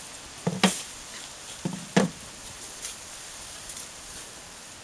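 Two sharp double knocks about a second apart, from the keepers' handling of the sheep tip crush and the mouflon's secured legs.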